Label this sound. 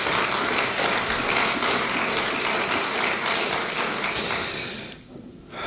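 applause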